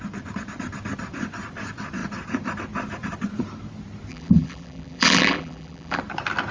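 Yellow coloured pencil scratching rapidly back and forth on paper as a small area is coloured in, stopping about three and a half seconds in. A soft knock and a brief, louder rustle follow as the pencil is put down and another one is picked up.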